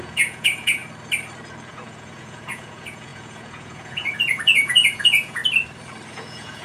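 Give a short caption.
Sooty-headed bulbul chirping at the nest.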